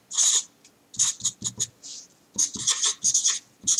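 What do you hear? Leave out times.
Felt-tip marker writing block letters on paper: short scratchy strokes, one after another with brief pauses between them.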